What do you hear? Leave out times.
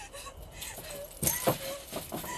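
A young woman whimpering and sobbing in short wavering cries over a low rumble, with scattered sharp clicks and a couple of louder knocks.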